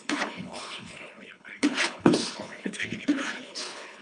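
Knocks and rustles of a handheld phone being carried quickly through a carpeted room, with footsteps and breathing close to the microphone; the loudest bumps come about two seconds in.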